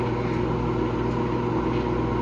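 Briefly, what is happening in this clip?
Microwave oven running with an aluminum food tray inside: a steady hum of its magnetron and fan, with no crackle of arcing from the metal tray.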